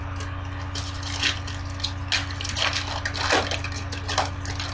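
Foil trading-card pack wrapper crinkling as it is handled and pulled open, a run of sharp crackles.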